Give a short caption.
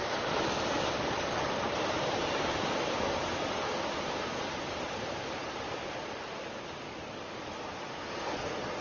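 Ocean surf breaking on a sandy beach and against rocks.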